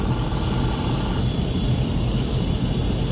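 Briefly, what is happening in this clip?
Medit i500 intraoral scanner's capture sound running steadily, like an old movie projector running. It signals that the scanner is capturing the data and stitching it properly.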